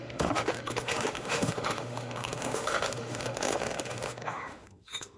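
Plastic bag and cardboard box crinkling and rustling as a hand rummages inside the box, with many small crackles and clicks. It dies away near the end.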